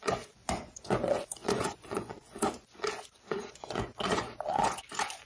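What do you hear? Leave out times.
Close-miked chewing and crunching of edible chalk and clay paste in the mouth.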